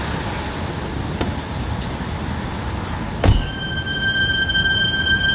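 Low steady background, then a single car door shutting with a thump about three seconds in. Right after it, a held high tone with overtones sets in and rings on steadily.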